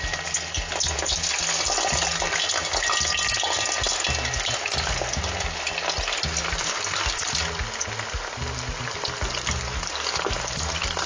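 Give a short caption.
Chicken thigh pieces and Brussels sprouts deep-frying in 175 °C oil in a wok: a dense crackling sizzle.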